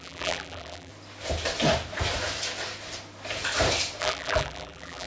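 Plate dumbbells rolling and bumping on a wooden floor under a person's feet as he shifts his weight on them, in irregular bursts with a few short voice-like noises among them.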